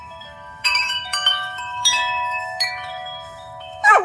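Metal tube wind chimes, struck several times by a golden retriever nudging them, ring on in overlapping tones. Near the end the dog lets out a loud, wavering howl along with the chimes.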